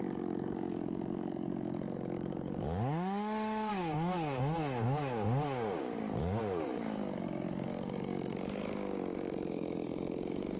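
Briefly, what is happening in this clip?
Ported Farmertec G660 two-stroke chainsaw (a Stihl 660 clone) at high revs, cutting through a large stump. Its note dips under load and climbs back again and again.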